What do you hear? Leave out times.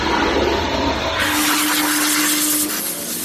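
Self-service car-wash high-pressure washer jetting water onto a mud-caked e-bike: a loud steady hiss of spray.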